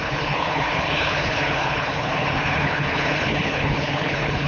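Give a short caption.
Airbus A319 twin jet engines running at taxi power.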